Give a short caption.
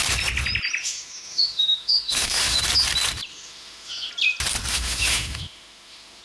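Songbirds chirping repeatedly in short, high phrases.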